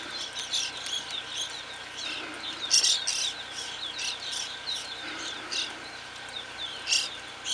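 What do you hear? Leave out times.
A flock of evening grosbeaks calling.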